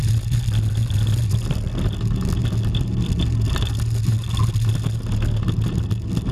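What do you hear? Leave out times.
Rocky Mountain Construction hybrid roller coaster train running at speed: a steady low rumble of the wheels on the track, mixed with wind buffeting the onboard microphone.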